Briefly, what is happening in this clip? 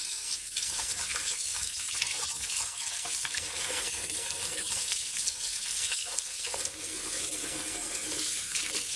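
Tap water running hard into a steel bowl of raw chicken pieces as a hand rubs and turns them in the water.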